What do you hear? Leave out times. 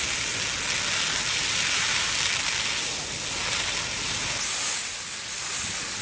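Turkish red pine forest fire burning: a loud, steady rushing hiss that changes in tone a few times.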